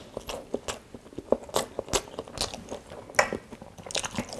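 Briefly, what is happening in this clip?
Close-miked biting and chewing of a Korean street toast with bacon: crisp crunches of the grilled bread and moist chewing, in a steady run of small crackles.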